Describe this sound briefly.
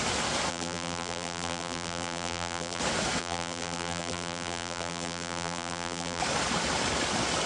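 Small mountain stream cascading over mossy boulders in several little falls.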